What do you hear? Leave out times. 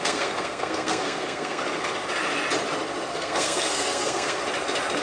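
EMD diesel-electric locomotives rolling slowly past at close range, their diesel engines running with wheels clicking over the rail joints.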